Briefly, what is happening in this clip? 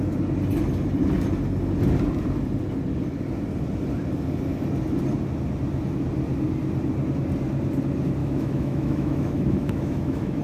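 City bus running along a street, heard from inside the cabin: a steady engine hum over road and tyre rumble.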